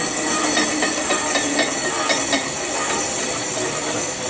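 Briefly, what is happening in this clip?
Grooved pulley wheels of a backcountry cableway cage running along its steel wire cable.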